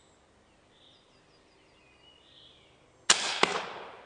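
FX pre-charged air rifle firing an arrow with a sharp report about three seconds in, followed a third of a second later by a second sharp crack as the arrow hits and bursts the balloon target, with a short ringing decay. Faint bird chirps before the shot.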